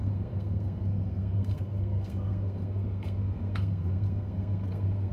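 A person chewing food, with a handful of brief clicks and crunches spread through it, over a steady low electrical hum.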